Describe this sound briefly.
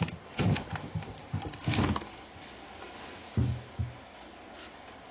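A cat pawing at a glass sliding door, rattling and knocking the panel, with thumps from the cats shifting and landing on a wooden slatted bench.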